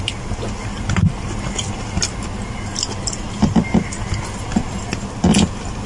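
Close-up eating sounds of someone eating with their hands: quiet chewing and small mouth clicks, with one dull thump about a second in and a few softer knocks as fingers pick food from a plastic container near the end.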